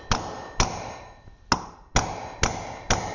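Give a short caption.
Hammer striking a punch set on a weed trimmer's clutch drum, driving the drum out of its cast metal hub.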